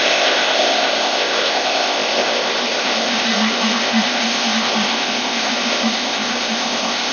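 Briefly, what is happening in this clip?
A steady electric motor whirring, with a constant hum over a loud hiss, its pitch wavering slightly now and then.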